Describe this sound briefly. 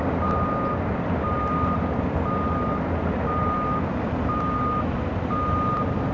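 Several Alco diesel locomotives running as they pull a freight train slowly past.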